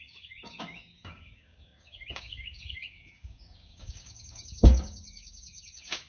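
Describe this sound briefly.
Songbirds chirping and trilling in repeated phrases.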